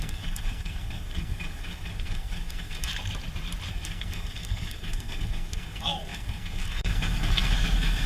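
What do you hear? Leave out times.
Steady wash of wind and water around a small fishing boat.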